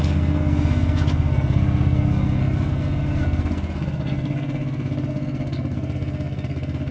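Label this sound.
boat engine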